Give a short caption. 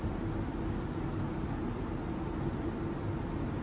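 Jet airliner cabin noise in flight: an even, steady rush with a low hum.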